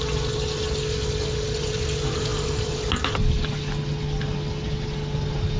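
A steady hum with water running under it, and one sharp click about two and a half seconds in.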